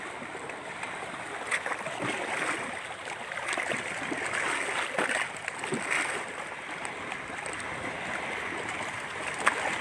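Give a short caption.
Waves lapping and splashing: a steady wash of water with small scattered splashes, the waves building up.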